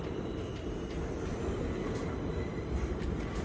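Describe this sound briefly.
New York City Subway 6 train, R62A cars, pulling into an underground station. Its wheels on the rails give a loud steady rumble, with thin squealing tones and scattered clacks from the track.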